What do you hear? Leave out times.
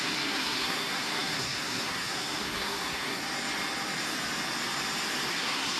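Vacuum cleaner running steadily with a Pro-Blade wall-cleaning attachment on its wand, a steady rush of suction with a hum and a faint high whine underneath.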